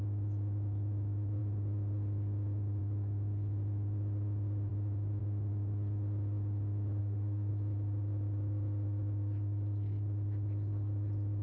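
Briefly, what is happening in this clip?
Turboprop airliner's propellers and engines droning, as heard inside the cabin: a loud, steady low hum of constant pitch with steady overtones above it.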